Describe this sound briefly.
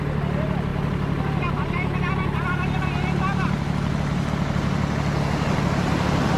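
A tractor engine running steadily with a low drone, over surf breaking on the shore and scattered distant voices calling.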